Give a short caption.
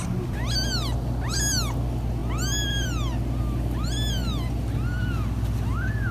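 Nine-day-old kittens mewing.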